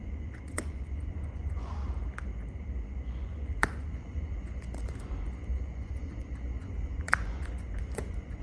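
A shikra feeding on a pigeon carcass, its beak tearing at the flesh: a few sharp clicks and snips, the loudest about three and a half and seven seconds in, over a steady low hum.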